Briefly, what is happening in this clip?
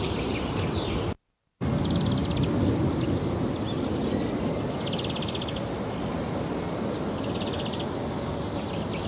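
Recorded birdsong, short chirps and falling calls, played in place of the muted live house sound, broken by three brief drop-outs to silence.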